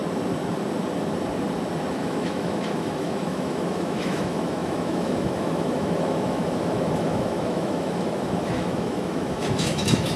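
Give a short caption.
Steady roar of a glassblowing studio's furnaces and exhaust fans, with a few sharp metallic clinks of tools against the steel marver table.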